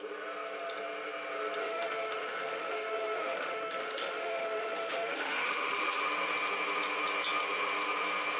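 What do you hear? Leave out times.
Starwind SPM7169 planetary stand mixer running empty with its wire whisk, with a soft, quiet motor whine.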